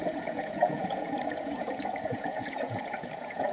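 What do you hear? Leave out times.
Scuba diver breathing through a regulator: four short hisses of inhaled air and, between them, long stretches of bubbling exhaled air.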